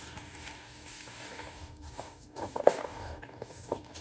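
A vinyl record being slid out of its paper inner sleeve and handled: soft paper rustling with a short sharp click about three seconds in.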